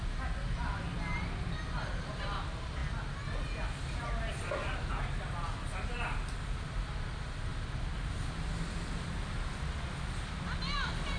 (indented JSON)
{
  "title": "Nanchang Park, Zhongzheng Dist., Taipei City - in the Park",
  "date": "2017-02-03 18:09:00",
  "description": "in the Park, Child, Children's play area, Traffic sound",
  "latitude": "25.03",
  "longitude": "121.52",
  "altitude": "17",
  "timezone": "GMT+1"
}